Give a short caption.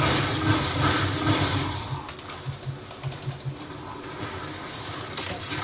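Computer keyboard keys clacking rapidly under game play, over first-person-shooter gunfire and effects coming from small desktop speakers.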